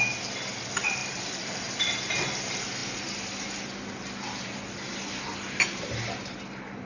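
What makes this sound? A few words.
water tap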